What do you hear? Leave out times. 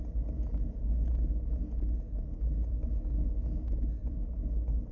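Steady low rumble of wind buffeting and road noise on the microphone of a bike-mounted camera as a road bike rolls along asphalt.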